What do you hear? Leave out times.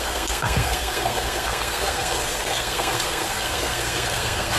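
Marinated chicken pieces sizzling in hot oil in a nonstick frying pan: a steady hiss with scattered small pops and a few louder clicks.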